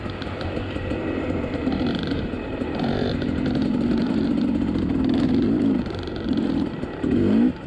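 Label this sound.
dirt bike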